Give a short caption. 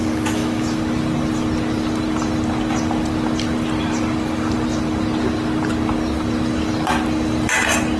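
Metal ladle stirring a thick soup in a stainless steel pot.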